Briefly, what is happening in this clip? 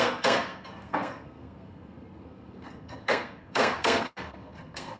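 Hammer strikes on the router table while it is being fitted.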